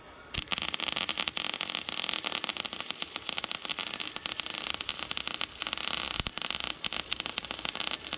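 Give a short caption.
Flux-core wire welder arc crackling as stainless steel exhaust pipe is welded with flux-core stainless wire, in two runs.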